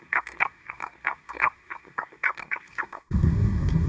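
A quick, irregular string of short, high chirps, each dropping in pitch, about four a second. They stop a little after three seconds in, and a low, steady hum with hiss takes over.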